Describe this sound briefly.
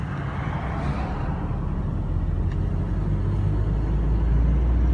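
Car driving on a highway, heard from inside the cabin.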